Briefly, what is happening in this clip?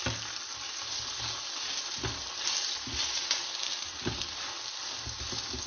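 Paratha frying in oil in a nonstick pan.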